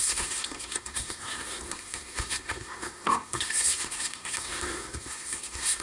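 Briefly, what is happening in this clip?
Paper being folded and its creases pressed and run over again by hand.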